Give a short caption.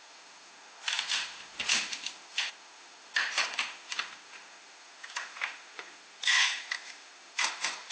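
Large plastic building blocks clicking and snapping together as pieces are pressed on by hand, with short plastic clatter between the snaps.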